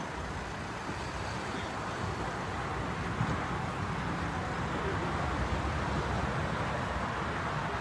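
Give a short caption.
Steady outdoor background noise with a low rumble, like road traffic heard from a car park.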